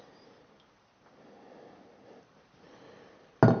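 Near quiet, with faint soft rustling twice in the middle; a man's voice starts just before the end.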